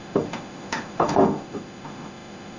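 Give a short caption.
Scattered short, sharp clicks and taps of small pliers and a cast pewter lamp part knocking on a wooden bench pin, about a dozen in all and irregular.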